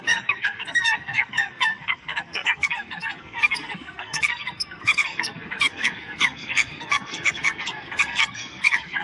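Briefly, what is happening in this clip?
Eurasian coots calling, a dense run of short, sharp, overlapping honking calls.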